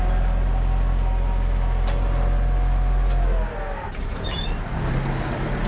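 Ursus 914 tractor's diesel engine running steadily under load, heard from inside the cab; a little over halfway through its note drops and turns rougher and quieter, with a few clanks and a brief metallic squeal from the tractor and disc harrow.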